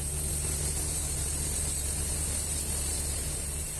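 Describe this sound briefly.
Oxy-fuel cutting torch on a radius arm cutting a curve through steel plate: a steady loud hiss from the cutting jet, with a steady low hum underneath.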